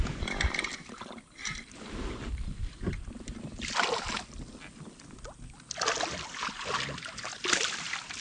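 Water splashing and sloshing beside a kayak in several short bursts as a hooked small smallmouth bass is played to the boat and netted.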